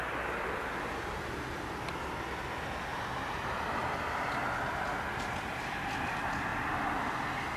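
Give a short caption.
Freight train of autorack car-carrier wagons rolling past at steady speed.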